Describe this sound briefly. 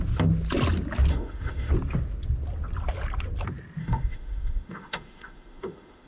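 Water splashing and knocking around a small boat.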